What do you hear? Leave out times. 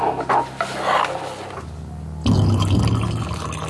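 Coffee poured from a carafe into a cup.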